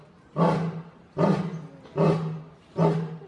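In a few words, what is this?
lion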